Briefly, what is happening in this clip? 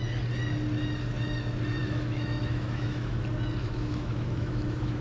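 A boat's engine running steadily at low speed, with a constant low hum, while the boat holds position over the fishing spot.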